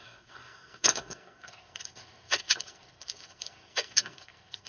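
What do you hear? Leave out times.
Light metallic clicks and taps of small parts being handled at a garden tractor's steering tie-rod end, where a cotter pin has just been fitted through the castle nut.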